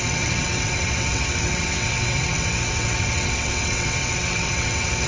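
Steady electrical hum with a faint buzz, holding level throughout; no chewing or other sound stands out above it.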